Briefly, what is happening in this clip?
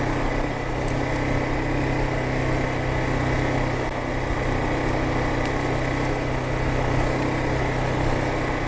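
Kawasaki KLR 650's single-cylinder engine running steadily as the motorcycle is ridden over loose rock, with tyre and ride noise underneath.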